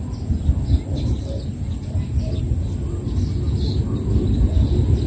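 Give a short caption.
Outdoor ambience: small birds chirping here and there over a steady low rumble and a faint constant high hiss.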